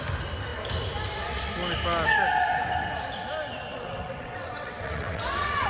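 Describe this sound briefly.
A basketball game in a gym: a ball bouncing on the hardwood court among scattered players' and spectators' voices, all echoing in the large hall.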